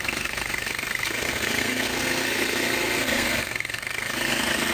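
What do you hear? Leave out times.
Walk-behind gasoline snowblower running steadily as it clears snow, its engine note wavering up and down.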